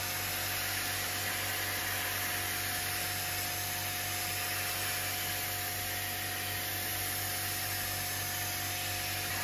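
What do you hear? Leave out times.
Portable high-pressure water washer pump motor running steadily with a low hum, its jet hissing as it sprays the fins of a split AC indoor unit during a wet service.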